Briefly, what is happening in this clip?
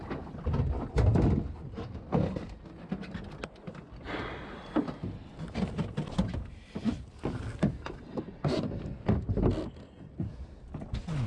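Irregular knocks, clatter and rustling aboard a Wanderer sailing dinghy as its lines and sail are handled.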